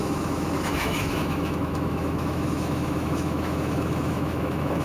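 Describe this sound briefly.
Irisbus Citelis city bus running.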